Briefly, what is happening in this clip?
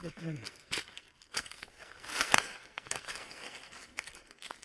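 Dry fallen leaves and twigs crunching and crackling underfoot, with branches rustling against the body, in irregular bursts of steps through forest undergrowth.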